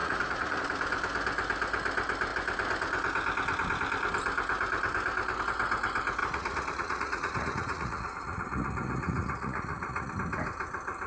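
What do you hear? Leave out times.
Mahindra Yuvraj NXT mini tractor's single-cylinder diesel engine running with a fast, even chug while it pulls a tine cultivator through stony soil. Its level swells and eases a few times as the load changes.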